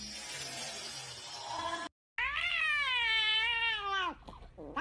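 Domestic cats: a hissing noise, then after a short break two drawn-out cat yowls, the first long with a wavering pitch and the second shorter.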